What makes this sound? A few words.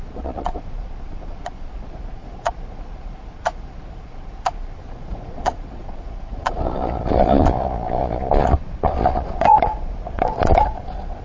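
watch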